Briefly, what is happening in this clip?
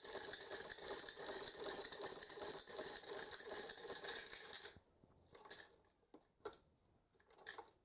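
Hand-cranked Brother sewing machine stitching, a rapid, even mechanical clatter.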